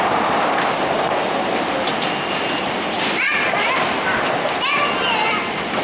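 Children's high voices calling out in two short bursts, about midway and near the end, over a steady hum of street ambience.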